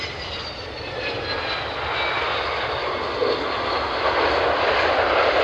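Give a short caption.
Boeing 727-200's three Pratt & Whitney JT8D turbofans on landing: a loud jet roar with a high whine that drops in pitch, building louder through touchdown and the rollout.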